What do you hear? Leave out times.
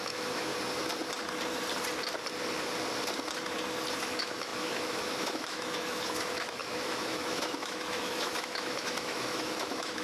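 Brother laser printer running continuously, feeding and printing sheet after sheet: a steady mechanical whir with a constant hum running through it.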